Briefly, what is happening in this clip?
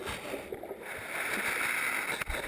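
Surf heard underwater through a GoPro's waterproof housing as the loose camera tumbles.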